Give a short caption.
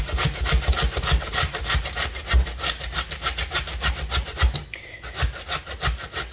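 Zucchini being grated on a hand grater.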